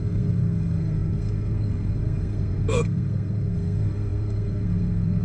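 Steady low rumble of a car's engine and tyres heard from inside the cabin while driving slowly, with one brief sharp sound about two and a half seconds in.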